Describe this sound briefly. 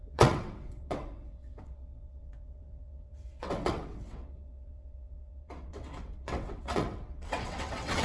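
Cordless drill driving screws into a range's sheet-metal back cover.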